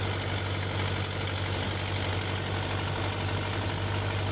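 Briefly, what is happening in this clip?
Fishing boat's engine running steadily at idle, a constant low hum with an even mechanical drone above it.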